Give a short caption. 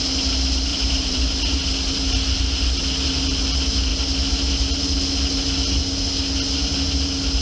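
Wind rushing over a hood-mounted camera together with the steady drone of an SUV driving fast across beach sand.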